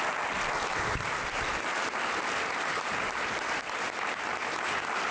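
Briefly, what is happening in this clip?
Large audience applauding steadily, a long sustained ovation of many hands clapping in a lecture hall.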